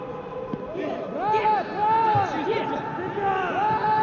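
Men shouting on a football pitch: a string of short raised calls that rise and fall in pitch.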